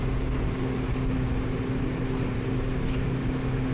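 Steady mechanical hum from a running household machine, with low steady tones in it and one brief click about three seconds in.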